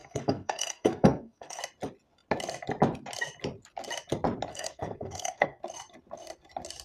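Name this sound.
ratchet wrench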